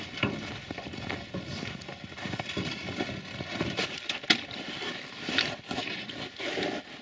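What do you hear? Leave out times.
Footsteps crunching on packed snow as a wheelbarrow is pushed along, with irregular crunching and clicking.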